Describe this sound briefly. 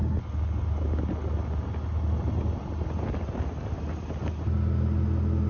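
Outboard motor running steadily at speed, pushing a jon boat across open water.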